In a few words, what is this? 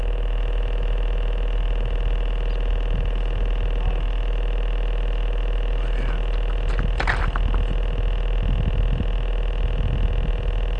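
hum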